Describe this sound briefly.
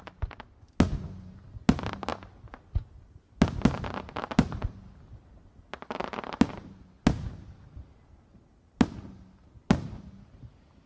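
Aerial firework shells launching and bursting.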